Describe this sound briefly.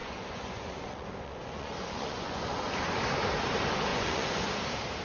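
Sea surf: waves breaking and their wash running up a sandy beach in a continuous rush.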